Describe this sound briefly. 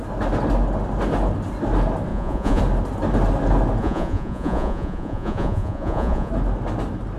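Running noise of a JR Kyushu BEC819 series DENCHA battery-electric train heard inside the passenger car: a steady rumble with wheels clacking over rail joints.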